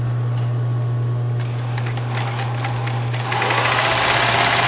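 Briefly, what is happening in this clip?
Singer 20U33 industrial zigzag sewing machine.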